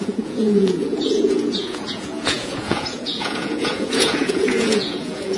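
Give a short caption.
Domestic pigeons cooing: many low, gliding coos overlap into a continuous chorus, with scattered short sharp clicks.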